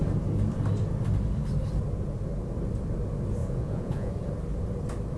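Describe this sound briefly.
Steady low rumble of a train running along the track, heard from inside the carriage.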